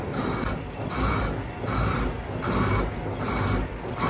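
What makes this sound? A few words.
machine tool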